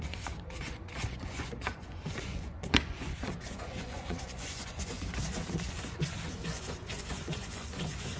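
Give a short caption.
Handling noise from a scuba backplate harness and padded back pad being worked by hand while a bolt is fitted through them: irregular small knocks and clicks with fabric rustling.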